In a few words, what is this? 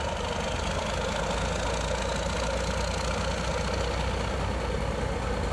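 diesel locomotive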